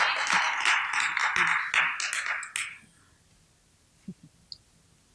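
Audience applauding, dying away about two and a half seconds in, followed by a few faint knocks.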